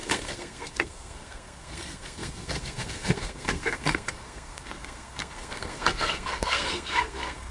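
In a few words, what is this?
knife cutting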